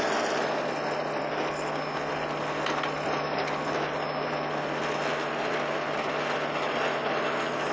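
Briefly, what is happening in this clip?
Powermatic drill press motor running steadily while a quarter-inch bit drills holes in a metal plate, with a couple of sharp knocks and brief high squeals along the way.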